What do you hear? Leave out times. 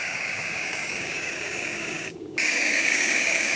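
Aerosol can of inverted marking paint spraying onto grass in one long hiss.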